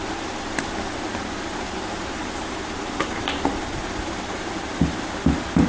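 Handling of a small plastic toy container: a few light plastic clicks as its cap comes off, then three dull knocks of the container against the floor, the last the loudest, over a steady low hiss.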